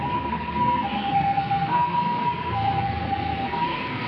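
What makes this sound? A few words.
siren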